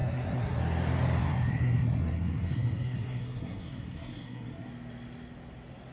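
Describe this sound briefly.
A motor vehicle passing on the road.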